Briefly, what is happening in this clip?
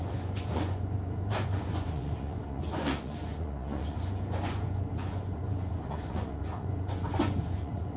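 Steady low hum of a fishing boat's engine running.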